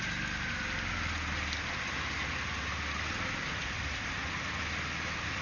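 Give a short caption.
Heavy rain pouring steadily onto a flooded street, a dense hiss of drops on standing water.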